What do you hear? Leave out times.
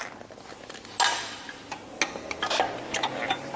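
Metal tire irons clicking and clinking against a dirt bike's spoked rim as the tire bead is levered up over the rim, a string of irregular sharp clicks.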